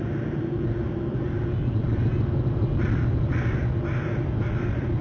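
Steady low rumble runs throughout. About three seconds in come four short, harsh bird calls, each about half a second apart.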